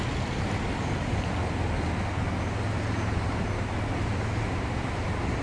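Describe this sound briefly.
Motorcycle riding at a steady pace: a steady low engine hum under even wind and road noise.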